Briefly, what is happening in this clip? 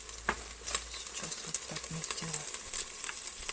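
Chopped onions frying in a multicooker bowl with ketchup and mustard: a steady sizzle with a few sharp clicks of a plastic spoon stirring against the bowl.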